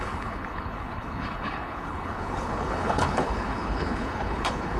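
Van driver door being opened: its latch clicks twice about three seconds in, with another click near the end, over a steady low outdoor hum.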